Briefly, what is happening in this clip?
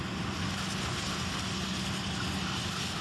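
Passenger train running past close by, wheels clattering and knocking over the rail joints.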